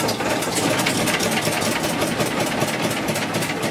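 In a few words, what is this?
boat engine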